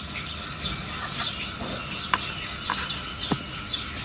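Background animal chirping: short high chirps repeating about three times a second, with a few faint sharp clicks in the middle.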